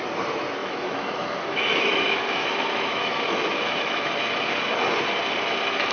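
Small motors and gear drives of a mechanical nativity scene running, a steady whir with a high squeal that comes in about two seconds in.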